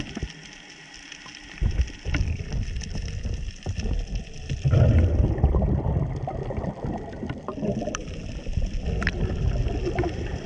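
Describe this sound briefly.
Underwater ambience: irregular low rumbling surges of moving water, with a few faint clicks.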